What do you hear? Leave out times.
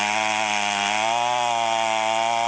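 Poulan Pro 655 boost-port two-stroke chainsaw cutting through a large log at full throttle, its engine pitch wavering constantly under the load.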